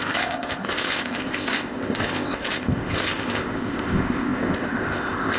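Distant, steady low rumble of a train of FS ALn668 diesel railcars crossing a viaduct. Sharp, irregular clicks sound close by, about ten over the few seconds.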